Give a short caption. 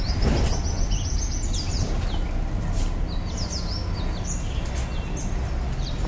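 Birds chirping in short runs of high, falling notes over a steady low background noise.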